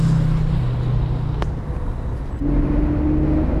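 City street traffic: engines of motor vehicles, a motorcycle among them, running as they pass close. A steady low engine hum fills the first two seconds, and a higher steady hum comes in about two and a half seconds in.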